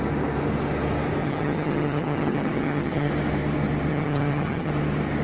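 Tractor engine running at a steady, even speed, heard from inside the cab.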